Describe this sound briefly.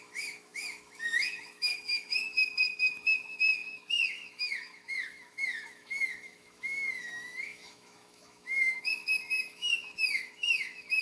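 Whistling.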